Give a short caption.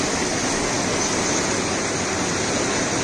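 River water rushing over rocks and through shallow rapids: a steady, even rushing that does not change.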